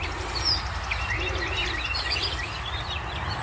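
Small songbirds chirping and twittering in quick short notes, busiest through the middle, over a steady low rumble.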